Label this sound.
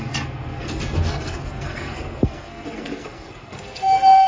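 elevator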